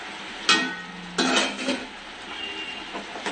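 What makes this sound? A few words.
pan lid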